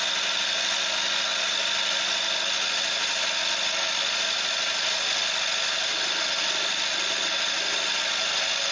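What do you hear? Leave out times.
1990s Hirth 2703 two-stroke ultralight airplane engine starting and running steadily with its propeller spinning.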